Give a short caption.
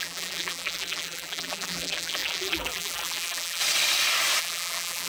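Spices sizzling in hot oil in a pan with fried chillies and fenugreek seeds, stirred with a spoon.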